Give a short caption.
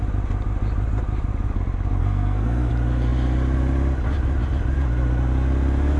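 Supersport motorcycle engine running while riding at low speed.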